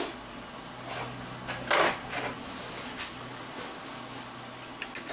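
Scattered sharp metallic clicks and knocks of tools being handled at the machine, the loudest about one and a half seconds in and a quick cluster of three near the end, as a hex key is brought to the screw holding the freshly cut gear on its arbor. A faint steady low hum runs underneath.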